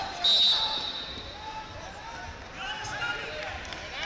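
One short, loud blast of a referee's whistle about half a second in, over voices in the hall.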